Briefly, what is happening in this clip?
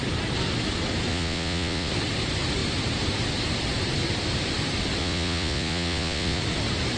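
Steady rushing of river white water pouring over rapids and a wide, low waterfall.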